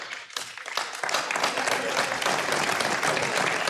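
Studio audience applauding, the clapping swelling about a second in and holding steady.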